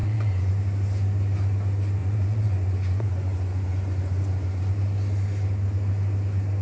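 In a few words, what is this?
hum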